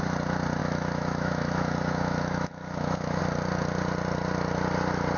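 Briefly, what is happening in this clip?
Honda GC190 single-cylinder engine being spun over by a cordless drill through a hole in its recoil starter cover.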